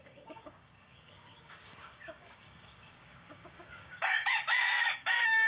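Rooster crowing once, loud, starting about four seconds in and lasting about a second and a half.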